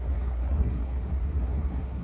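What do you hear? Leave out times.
Union Pacific diesel freight locomotive approaching, a low rumble that grows louder as it draws near.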